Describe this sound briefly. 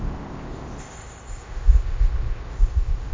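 Outdoor ambience.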